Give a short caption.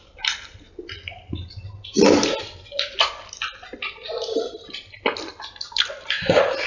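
Wet chewing and lip-smacking of people eating smoked pork ribs with their hands, heard close to a clip-on microphone, mixed with squelchy sounds of fingers in saucy food; it comes in irregular short smacks and clicks with brief pauses.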